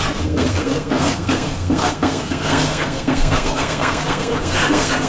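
Chalk writing on a blackboard: an irregular run of short scratchy strokes as a word is written out.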